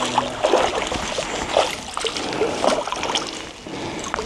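Light splashing and sloshing of creek water with scattered small knocks, as a hooked bass is worked out of weed. A single sharp click sounds near the end.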